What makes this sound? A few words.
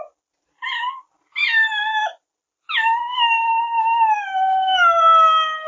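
cat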